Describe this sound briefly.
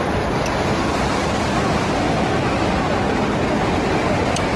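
Steady rushing background noise of a large indoor shopping-mall atrium, with a few faint clicks.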